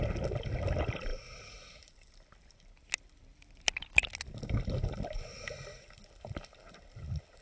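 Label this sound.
water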